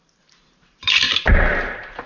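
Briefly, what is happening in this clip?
Cooked lobster shell being cracked and picked apart by hand: a run of short cracks and snaps.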